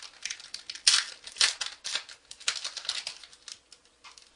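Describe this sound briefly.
Foil wrapper of a 2014 Bowman Sterling football card pack crinkling and tearing as it is pulled open by hand: dense crackles.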